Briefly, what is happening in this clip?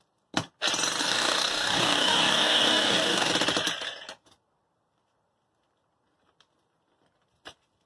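Corded electric jackhammer with a flat chisel bit hammering into the concrete footing of a metal fence post bracket.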